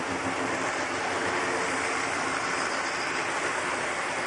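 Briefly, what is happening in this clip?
An HO-scale model freight train running past close by.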